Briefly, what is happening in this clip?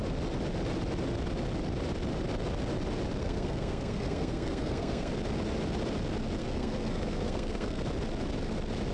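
Heavy wind rush on a helmet-mounted camera at motorway-like speed, about 100 km/h, with the Honda CBR900RR's inline-four engine droning faintly and steadily underneath.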